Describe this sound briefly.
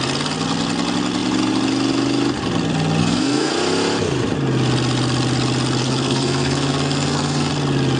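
305 small-block Chevy V8 in a 1963 Allis-Chalmers front end loader cold-starting after sitting all winter, running only on fuel primed into the carburetor.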